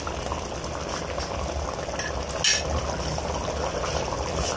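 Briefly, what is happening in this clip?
Chicken tinola broth boiling in an open aluminium pressure-cooker pot, a steady bubbling with a few light clicks scattered through it. The broth is cooking down to very little liquid.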